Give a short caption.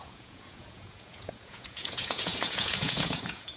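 Dogs' claws clicking and scrabbling on a hard polished floor as two dogs jostle each other.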